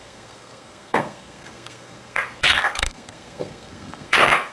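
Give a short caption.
Billiard balls and cue clacking in a string of sharp knocks.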